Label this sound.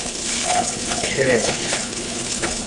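frying food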